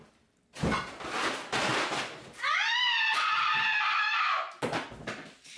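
A thud about a second in, then a loud, high-pitched scream that rises and holds for about two seconds, followed by clattering.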